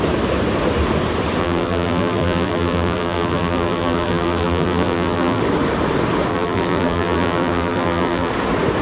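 Rain-swollen creek rushing steadily, an even wash of flowing water.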